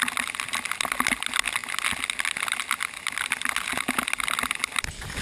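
Rapid, irregular sharp ticks and taps of rain striking the camera, with a short low rumble of wind or handling on the microphone about five seconds in.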